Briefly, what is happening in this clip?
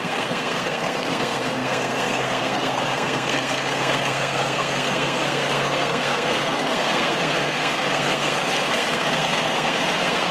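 Heavy rain beating on a car's windshield and roof, mixed with tyre noise on the wet road, heard from inside the moving car: a steady rush of noise.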